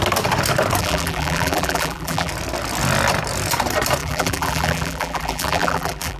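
Two plastic Beyblade Burst tops, Super Hyperion and Kolossal Helios, spin in a plastic stadium with a steady grinding whir, broken by repeated sharp clacks as they collide. The sound quietens about six seconds in.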